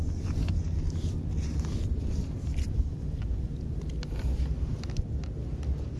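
Wind buffeting the microphone, a steady low rumble, with scattered small clicks throughout.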